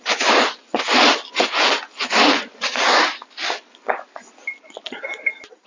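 A cloth wiping back and forth over a bubble-wrap-covered table, a quick run of six or seven rubbing strokes, then a few faint clicks and rustles in the last couple of seconds.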